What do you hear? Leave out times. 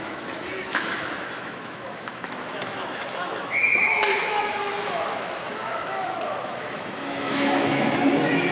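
Ice hockey game in a rink.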